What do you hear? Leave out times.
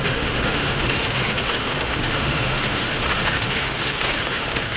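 A large mixed flock of red-breasted geese and greater white-fronted geese calling, many short calls overlapping into a steady, unbroken chorus.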